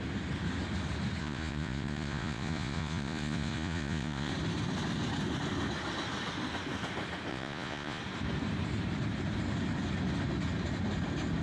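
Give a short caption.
Freight cars (tank cars, covered hoppers and pipe-loaded flatcars) rolling past close by.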